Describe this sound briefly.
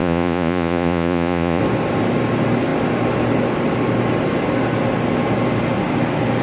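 Steady, loud hum of running ventilation machinery, with several steady tones.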